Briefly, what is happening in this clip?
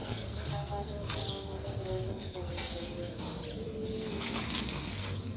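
Insects shrilling steadily in a high, even pitch over a faint low rumble.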